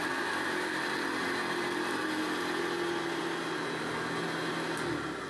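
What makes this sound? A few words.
vacuum cleaner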